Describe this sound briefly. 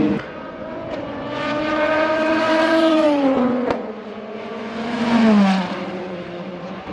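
Race car engines passing at speed, the Peugeot 9X8 Le Mans Hypercar's 2.6-litre twin-turbo V6 chief among them. The engine notes drop in steps through downshifts under braking and climb again on acceleration, with several passes one after another.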